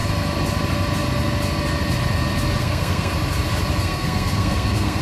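A small boat engine running steadily at low speed: an even low rumble with a faint steady whine above it.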